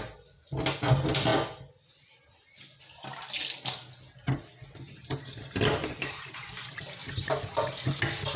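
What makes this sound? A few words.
running water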